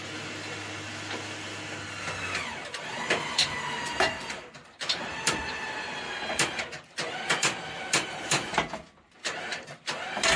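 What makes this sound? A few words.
winch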